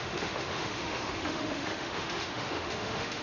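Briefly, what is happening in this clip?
Freight train's tank cars and boxcars rolling slowly past, their steel wheels clicking steadily over the rail joints with the rumble of the cars.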